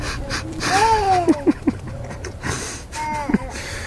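A young child's wordless vocalizing: a long drawn-out cry that rises and then falls in pitch about a second in, and a shorter falling one a little after three seconds, over wind rumbling on the microphone.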